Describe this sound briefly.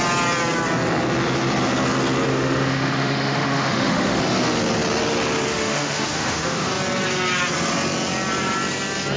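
Racing mini-bike engines revving hard as the bikes run through the corners, several at once. Their notes climb and drop again and again with throttle and gear changes as bikes pass close by and farther off.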